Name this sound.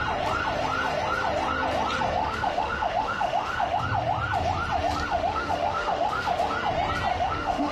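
siren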